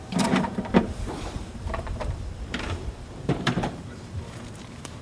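Hard red plastic tool case for a Hilti hammer drill being shut and shifted across asphalt: a handful of separate plastic knocks and clicks spread over a few seconds.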